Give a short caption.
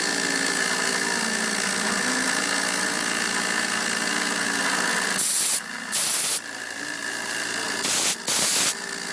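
CNC router engraving plastic: the spindle runs with a steady high tone, while the stepper motors whine in pitches that glide up and down as the axes trace the lettering.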